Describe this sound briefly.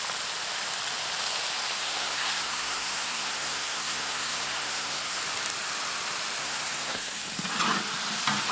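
Catfish and mushrooms sizzling loudly in a hot metal wok, with a wooden spatula scraping and stirring through them.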